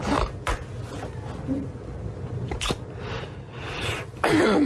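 A man's stifled giggling in short breathy bursts, with a louder laugh falling in pitch near the end.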